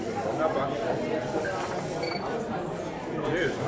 café april, berlin
recorded nov 15th, 2008.